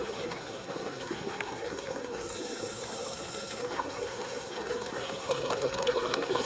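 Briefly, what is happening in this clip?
Scuba diver breathing through a regulator, heard underwater.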